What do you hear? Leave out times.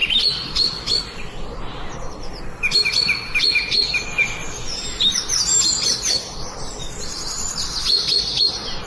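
Several songbirds singing at once: overlapping phrases of quick repeated high notes and short trills, one after another with brief gaps.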